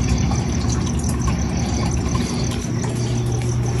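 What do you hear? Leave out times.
Water trickling and dripping.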